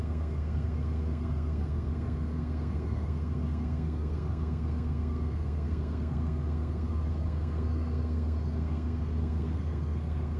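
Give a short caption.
Steady cabin drone inside a Bombardier CRJ-900 airliner in flight: a loud, even low rumble of airflow and the rear-mounted General Electric CF34 turbofans, with a few faint steady hums above it.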